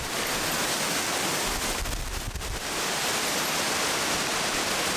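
Strong thunderstorm wind gusting: a loud, steady rush, with the wind buffeting the microphone in low rumbles near the start and again about two seconds in.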